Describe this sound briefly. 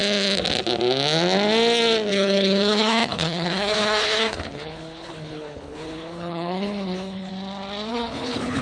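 Rallycross supercars' turbocharged engines revving hard on a dirt circuit. The pitch climbs and drops again and again as the cars accelerate, shift and pass, with a few short sharp cracks among the revs.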